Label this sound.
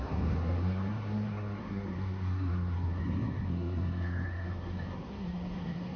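diesel train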